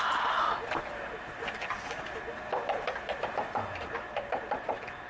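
Woodpecker pecking at tree bark: a few single sharp taps, then a loose, irregular run of about a dozen taps in the second half. A short scratchy noise comes about half a second in.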